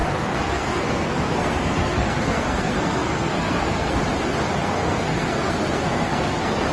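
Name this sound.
river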